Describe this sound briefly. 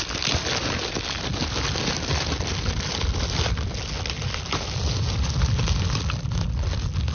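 Clear plastic packaging bag crinkling and rustling as hands open it and pull out a die-cast toy tractor.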